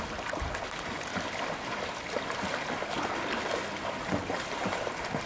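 Kayak paddles splashing faintly in the water as they are stroked, with one sharp click about half a second in.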